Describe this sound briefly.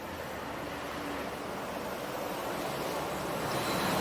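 A large vehicle passing on the street.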